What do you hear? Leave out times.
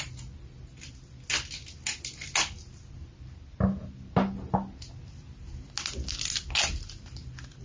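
Plastic wrapper of an ice cream bar crinkling and tearing as it is peeled off, in irregular clusters of sharp crackles with short pauses.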